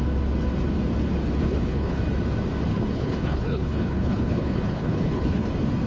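Steady drone of a hurricane hunter aircraft's engines and airflow heard inside the cabin in flight: a low rumble with faint steady engine tones running through it. A brief squeak comes a little past three and a half seconds in.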